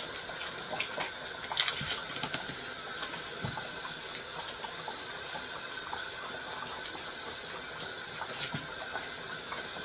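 A pot of chicken soup boiling on the stove: a faint, steady hiss, with a few light, sharp clicks scattered through, the strongest near the start and about one and a half seconds in.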